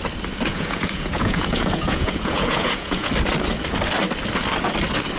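Mountain bike riding down a dry dirt singletrack: tyres crunching over dirt and stones, with a steady noisy rush and frequent small clicks and knocks as the bike rattles over bumps.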